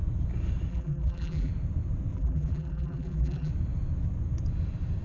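A person breathing audibly through the nose three times, about two seconds apart, over a steady low rumble inside a parked car.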